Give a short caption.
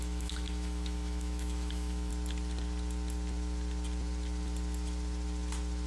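Scattered faint clicks of a computer mouse and keyboard.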